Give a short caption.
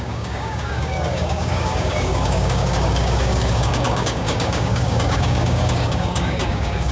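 Monster truck engine running as the truck drives across a dirt field.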